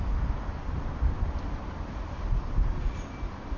Berliner Vorstadt, Potsdam, Deutschland - Bühne
15 May, 15:26